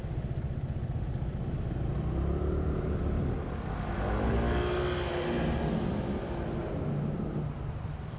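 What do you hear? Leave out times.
Motor scooter's engine running as it rides along, with wind noise on the microphone.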